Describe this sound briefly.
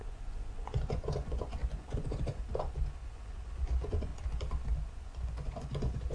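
Typing on a computer keyboard: quick, irregular keystrokes, fairly faint, over a low steady hum.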